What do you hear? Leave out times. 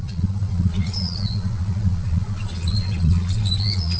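Rusty blackbird calling with short, high, squeaky creaking notes in several bursts, over a steady low rumble.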